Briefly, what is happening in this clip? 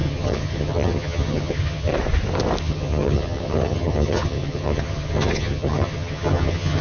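Footsteps on a gravel path at a steady walking pace.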